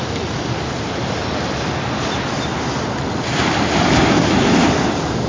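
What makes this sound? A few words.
ocean waves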